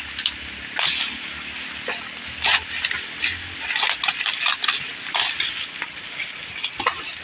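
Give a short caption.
Dry bamboo leaves and twigs crackling and snapping in irregular clicks as someone moves over leaf litter.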